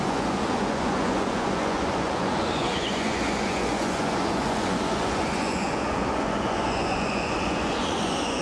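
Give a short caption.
Several go-karts lapping a track, their motors making a steady drone with short tyre squeals, one after another, as the karts go through the corners.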